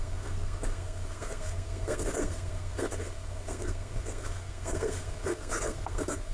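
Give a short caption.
Sailor 1911 Large fountain pen's 21k gold nib writing on paper: faint, quick, irregular strokes of handwriting.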